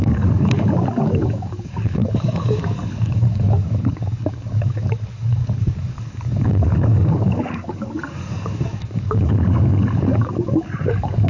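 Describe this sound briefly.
Underwater recording: a low, uneven rumble of water moving around the submerged camera, with scattered clicks and knocks.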